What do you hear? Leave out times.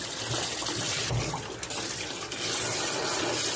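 Water from a hose pipe spraying and splashing onto the plastic floor of a top-loading washing machine's outer tub, rinsing out the dirt.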